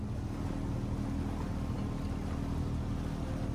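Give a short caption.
Sightseeing tour boat under way, its engine running with a steady low hum under a constant rush of wind and churning water.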